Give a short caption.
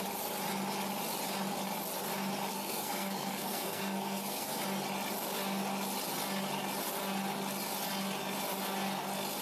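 FK-2 copy-milling woodworking machine running.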